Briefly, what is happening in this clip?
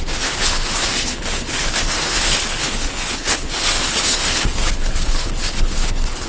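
Plastic bags rustling and crackling while powder is shaken out of them into a steel mixing bowl, a dense hissy crackle with many small sharp clicks.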